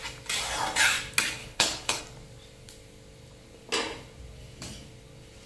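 A metal spatula scraping and clanking against a metal kadai while cumin seeds are stirred in hot mustard oil, in quick strokes for about three seconds. About three and a half seconds in come two knocks as the spatula is set down.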